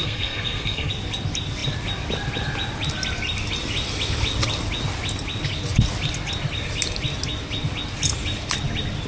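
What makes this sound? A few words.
chirping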